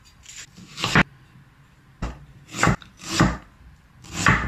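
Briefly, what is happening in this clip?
Chef's knife slicing red onion and lemon on a wooden cutting board: irregular knocks of the blade striking the board.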